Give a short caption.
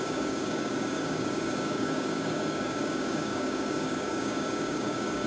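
Screen PlateRite 8100 (PT-R8100) platesetter running while it images plates: a constant, even machine whir with several steady tones from its spinning drum.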